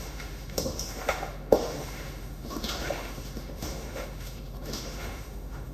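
Hands working seasoning into raw pork baby back ribs: irregular wet squishes and slaps of meat, the sharpest about one and a half seconds in.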